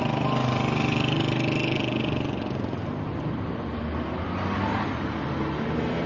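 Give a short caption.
Steady road-traffic noise from inside a stream of moving cars: engines and tyres of the surrounding vehicles and the taxi itself, picked up from the car's roof.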